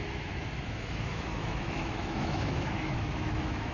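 Steady road traffic noise, a continuous low rumble of engines and tyres.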